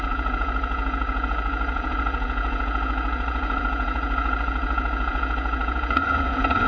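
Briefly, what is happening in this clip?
ATV engine idling steadily.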